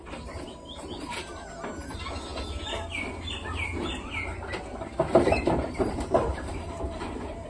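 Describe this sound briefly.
Small birds calling in quick runs of short falling chirps, over a flock of pigeons pecking grain on concrete with many small clicks.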